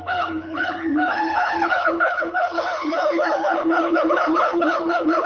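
Gibbons singing loudly in chorus: several voices of rapid rising-and-falling whooping hoots overlapping one another.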